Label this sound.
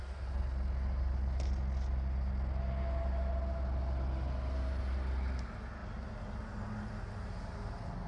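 diesel engine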